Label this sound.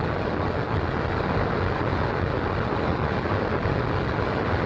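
aircraft engine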